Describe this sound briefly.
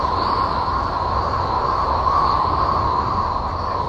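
Space 'sounds of Uranus' drone, presented as a NASA Voyager recording.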